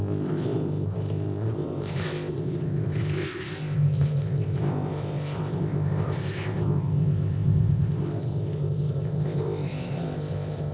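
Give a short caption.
Jet sprint boat's racing engine running at high revs, its pitch dipping and climbing back again several times as the throttle is lifted and reapplied.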